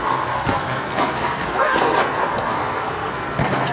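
Tennis balls struck by racket strings and bouncing on an indoor hard court, a few sharp knocks spread through the rally, with a player's short grunt on a stroke about one and a half seconds in.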